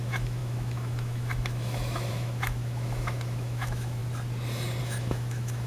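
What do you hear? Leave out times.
Scattered light clicks and rustles from a model Formula 1 car's chassis being handled by hand, over a steady low hum.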